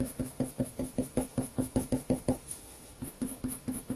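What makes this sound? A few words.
coloured pencil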